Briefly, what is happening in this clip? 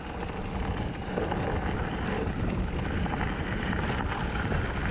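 Wind rushing over the camera microphone and knobby tyres rolling over a dirt forest trail on a fast electric mountain bike descent.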